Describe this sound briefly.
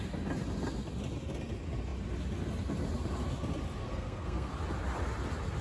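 Freight train of tank cars rolling past close by: a steady rumble of steel wheels on the rails, with a few faint clacks.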